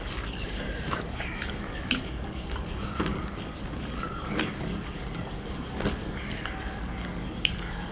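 Hand-eating sounds: fingers tearing thin rumali roti and picking at chicken curry, with chewing and scattered short wet clicks and smacks.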